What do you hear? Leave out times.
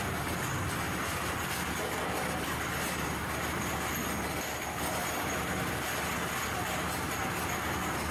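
Ultrasonic vial-washing machine running.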